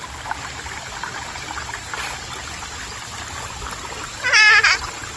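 Shallow creek trickling softly, and near the end a toddler's short, high, wavering squeal.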